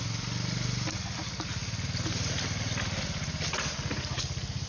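An engine running steadily with a fast, low, even throb, with a few short sharp clicks over it, the loudest nearly four seconds in.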